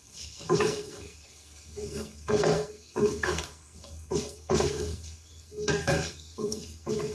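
Wooden spatula stirring and scraping potatoes, carrots and meat around a nonstick frying pan, in repeated uneven strokes of about two a second.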